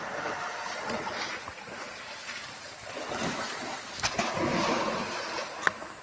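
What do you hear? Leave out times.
Fast-flowing muddy stream rushing.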